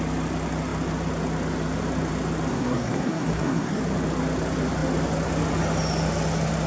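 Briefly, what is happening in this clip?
Mitsubishi Lancer Evolution VII's 4G63 turbocharged two-litre inline-four idling steadily, an even hum with no revving.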